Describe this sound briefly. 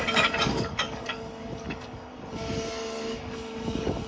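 Brokk 150 demolition robot's electrically driven hydraulics running while the arm moves.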